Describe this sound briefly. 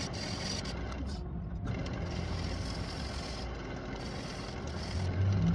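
Wood lathe motor running with a gouge cutting the spinning walnut crotch bowl blank.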